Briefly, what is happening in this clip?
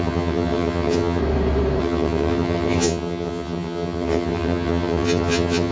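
Stone knapping with a hammerstone while shaping a biface.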